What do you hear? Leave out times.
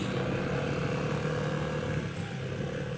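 Steady engine noise with a low, slightly wavering hum.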